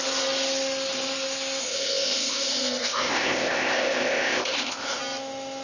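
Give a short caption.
Juki MOL-254 automatic belt loop machine running through its sewing cycles.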